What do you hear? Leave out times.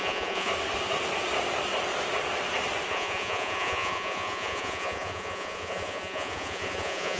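O scale model trains running on the layout track: a steady mechanical rattle and gear whir of wheels and motors.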